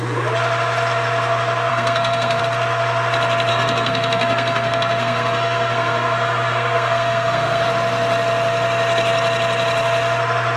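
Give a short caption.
Metal lathe running and turning a metal workpiece, the cutting tool taking chips: a steady motor hum with a whine.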